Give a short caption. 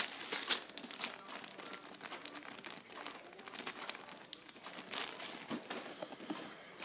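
Plastic wrapping crinkling and rustling in irregular bursts as a piece of costume jewelry is handled and unwrapped, with scattered small clicks.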